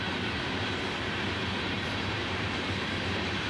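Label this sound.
freight train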